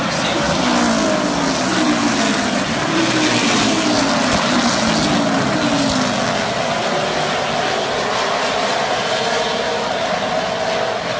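Super late model stock car V8 engines running at low speed as the field circles under caution, their notes rising and falling as cars pass.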